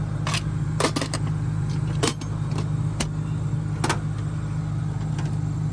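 Combine harvester engine running steadily as the machine is driven, with sharp clicks and rattles at irregular intervals, about one or two a second.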